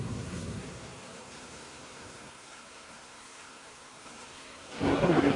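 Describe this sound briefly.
Steady rain with thunder.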